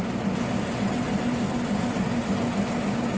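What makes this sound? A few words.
diesel locomotive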